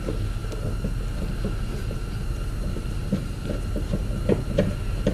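A hex-key driver turning a small Allen screw out of a car's plastic door-pull trim, giving faint light ticks, more of them in the second half. A steady low hum runs underneath and is the loudest thing.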